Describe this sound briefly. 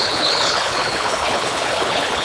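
Shallow water flowing and rippling steadily. Many short, high chirps from birds are scattered throughout.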